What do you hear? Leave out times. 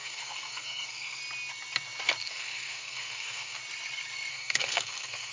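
A thin clear Lexan (polycarbonate) RC car body being worked by hand. First a light scraping as its cut edges are sanded smooth.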